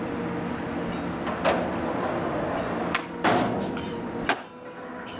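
Skateboard wheels rolling on concrete with a couple of light knocks, then the tail snapping an ollie about three and a half seconds in and the board landing with a sharp clack about a second later.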